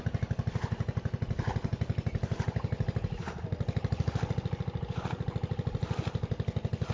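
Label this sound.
engine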